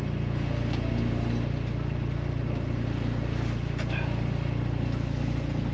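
Sailboat's inboard engine running steadily under way, a low, even drone. A couple of light knocks about one and four seconds in.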